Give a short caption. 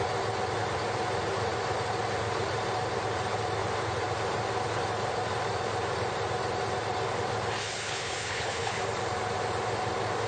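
Chizu Express HOT7000 diesel railcar's engines idling steadily beside the platform.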